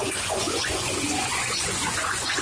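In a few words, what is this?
carp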